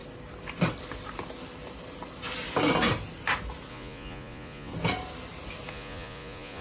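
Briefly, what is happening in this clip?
A hand rubbing spice marinade into raw quail in a glass bowl: soft wet rubbing and squishing, with scattered knocks and clinks against the bowl.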